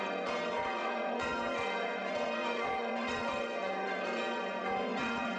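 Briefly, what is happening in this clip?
Full peal of five swinging bronze church bells heard close up inside the belfry: four Friedrich Wilhelm Schilling bells of 1962 (strike notes g', b-flat', c'' and d'') and a Mathias Stapf bell of 1772 (e-flat''). Their clappers strike in an irregular, overlapping pattern over a continuous ringing hum.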